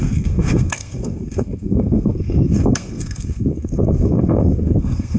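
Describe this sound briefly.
Large splitting maul striking and splitting firewood logs on a chopping block.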